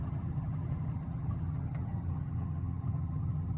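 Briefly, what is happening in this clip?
2019 Harley-Davidson Street Glide Special's Milwaukee-Eight 114 V-twin running under way at road speed.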